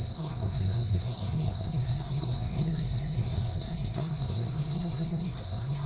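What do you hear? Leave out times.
Steady, unbroken high-pitched insect chorus over a low rumble.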